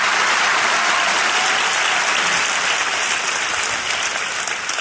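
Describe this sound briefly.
Large audience applauding.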